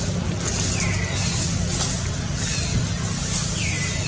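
Outdoor ambience: a steady low rumble with hiss, and three short high animal calls that fall in pitch, spaced about a second or two apart.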